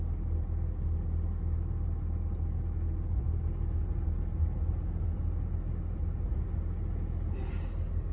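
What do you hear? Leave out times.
Heavy diesel construction machinery running with a deep, steady engine rumble.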